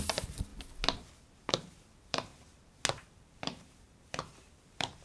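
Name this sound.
footsteps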